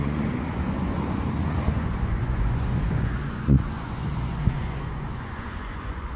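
Road traffic going by: a steady wash of tyre and engine noise, with a single thump about three and a half seconds in.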